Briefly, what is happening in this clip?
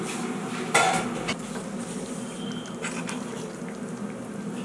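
Chicken-feet gravy simmering and bubbling in a metal pan over a steady low hum.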